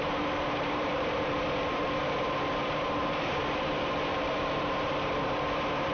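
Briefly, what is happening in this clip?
Steel rebar induction heating line running with its motor-driven feed rollers: a loud, steady machine hum with several steady tones.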